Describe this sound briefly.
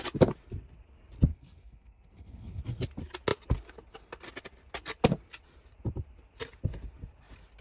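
Utility knife scraping and scoring drywall, with the paper facing being peeled and torn off the gypsum around a hole: irregular scratching and tearing.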